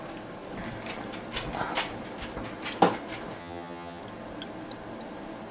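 Light clicks and knocks from handling a stainless steel freeze-dryer tray and a milk jug, clustered in the first half, with one sharper knock a little after two and a half seconds in.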